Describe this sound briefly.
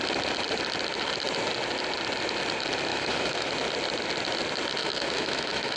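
Motorcycle underway at road speed: the engine runs under a dense rush of wind noise on the bike-mounted camera.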